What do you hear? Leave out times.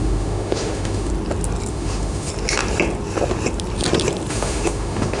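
Close-miked chewing of a mouthful of sushi roll: a steady run of wet mouth clicks and soft crunches.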